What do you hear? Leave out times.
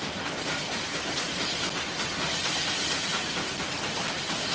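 Oil-fired steam locomotive running under way, heard in its cab: a steady, loud noise of machinery with a rapid clatter of wheels on rail.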